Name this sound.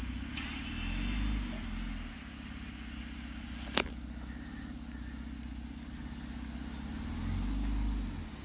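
car exhaust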